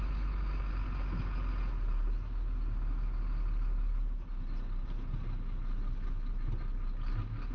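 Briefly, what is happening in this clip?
Truck's diesel engine running steadily at low speed, heard from inside the cab as a continuous low rumble while the truck manoeuvres slowly.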